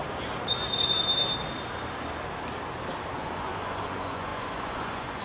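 Football stadium ambience: a steady crowd murmur, with a short high whistle about half a second in.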